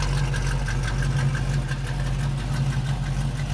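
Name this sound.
car exhaust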